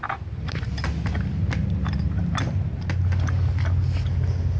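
Irregular metallic clicks, two or three a second, from a ratchet wrench and steel parts as the radius-arm bolts are tightened to draw the bushings into the front axle. A low steady hum runs underneath and grows a little about three seconds in.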